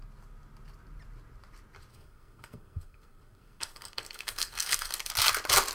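Foil wrapper of a Panini Prizm basketball card pack being torn open and crinkled by hand. The tearing comes in a burst of about two and a half seconds starting a little past halfway, after a near-quiet stretch with one faint click.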